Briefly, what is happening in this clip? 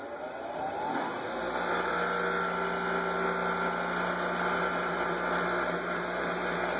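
Craftsman bench grinder switched on.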